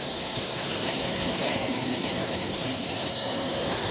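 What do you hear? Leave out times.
Metre-gauge passenger coaches rolling slowly past.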